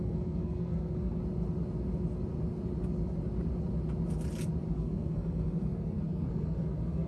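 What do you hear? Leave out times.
Airbus A321's CFM56 jet engines at taxi idle, heard inside the cabin as a steady low rumble with a constant hum, while the airliner taxis.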